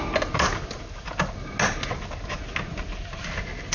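A few small, sharp clicks of hard plastic with faint rustling between them, the loudest about two seconds in. They come from a plastic toy figure and its clear plastic blister tray being handled by hand.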